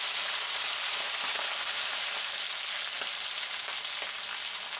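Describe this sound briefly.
Marinated chicken pieces going into hot oil in an aluminium kadai.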